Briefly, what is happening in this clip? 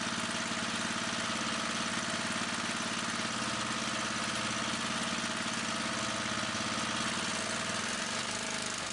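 1968 Briggs & Stratton 2 hp single-cylinder flathead (L-head) engine running steadily on its own after a full rebuild.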